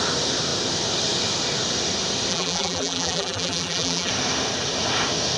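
Distant Airbus A350-900 on final approach, its Rolls-Royce Trent XWB jet engines making a steady rushing noise.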